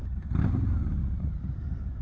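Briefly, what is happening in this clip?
Harley-Davidson Low Rider ST's Milwaukee-Eight 117 V-twin accelerating hard up through the gears. The engine pitch climbs repeatedly.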